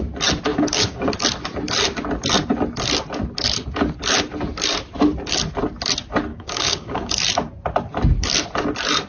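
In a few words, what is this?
ratchet wrench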